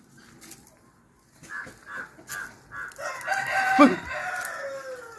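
Domestic turkeys calling: a few short calls about one and a half seconds in, then a longer, louder call of many wavering notes lasting about two seconds.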